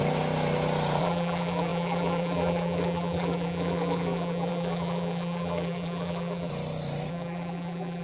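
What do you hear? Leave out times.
Small single-cylinder petrol engine of a 7 hp power weeder running steadily under load while its tines till soil.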